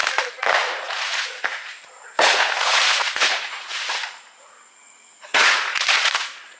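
Consumer fireworks going off: three loud bursts of crackling hiss with sharp pops, about three seconds apart, each fading out over a second or two. They come from a firework that was set down not standing straight.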